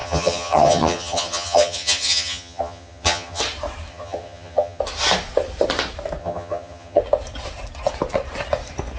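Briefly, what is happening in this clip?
Hands handling new white foam clogs and pulling out their paper stuffing: crinkling and rustling with many light taps and clicks.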